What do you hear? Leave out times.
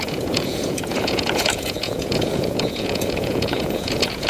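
Mountain bike riding down a dirt forest trail: tyres rolling over the soil with frequent sharp clacks and rattles from the bike as it hits bumps and roots.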